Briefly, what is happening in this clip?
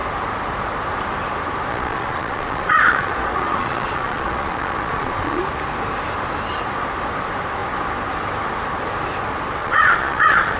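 Crows cawing.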